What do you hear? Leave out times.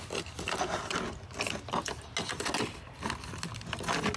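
Small hard plastic toys being handled, giving irregular sharp clicks and clacks.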